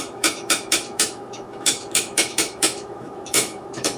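Tektronix 475 oscilloscope's TIME/DIV rotary switch clicking through its detents as the knob is turned, stepping the sweep-speed setting one position at a time. There are two runs of about five clicks each, a few clicks a second, then one louder click shortly before the end.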